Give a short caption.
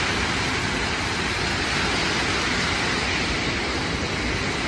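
Automated tunnel car wash equipment running.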